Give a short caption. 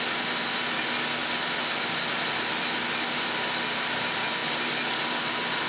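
Okuma Multus B300 lathe's live-tool spindle running free at 4,500 RPM with no workpiece in the chuck: a steady whine over an even hum.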